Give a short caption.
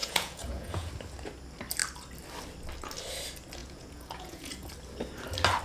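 Close-miked eating sounds: wet chewing and smacking of fried flat rice noodles, with scattered short, irregular clicks of plastic spoons against a metal tray.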